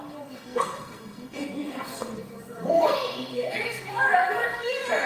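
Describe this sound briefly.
A person imitating a chicken: shorter clucking cries.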